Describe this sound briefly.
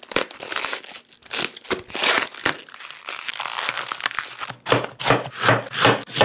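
Kitchen knife slicing avocado and tomato on a bamboo cutting board, heard as a series of sharp strokes of the blade against the board.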